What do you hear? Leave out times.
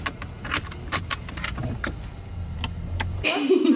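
Someone settling into a car seat: a run of sharp clicks, rattles and knocks from keys and a seatbelt being pulled across and buckled, over a low steady hum.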